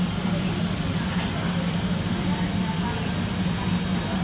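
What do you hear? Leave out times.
Cafe room ambience: a steady low hum with faint chatter of voices in the background.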